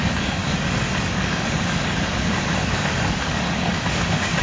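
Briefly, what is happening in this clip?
Covered hopper cars of a BNSF unit grain train rolling past, a steady noise of steel wheels on the rails with no break or change.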